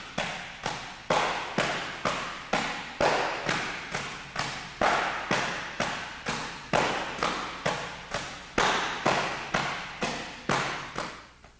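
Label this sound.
palm strikes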